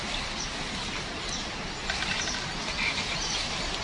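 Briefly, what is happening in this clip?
Forest ambience: a steady background hiss with occasional short bird chirps.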